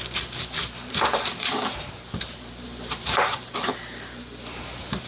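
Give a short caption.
Kitchen knife chopping an onion on a plastic cutting board: sharp, uneven taps of the blade against the board in quick runs.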